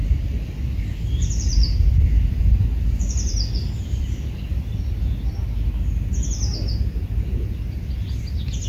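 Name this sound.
bird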